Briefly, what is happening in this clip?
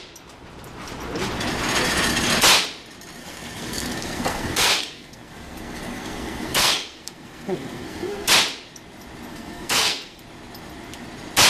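A .22 semi-automatic rifle firing single shots, about ten in all, each crack ringing briefly off the walls of an indoor range.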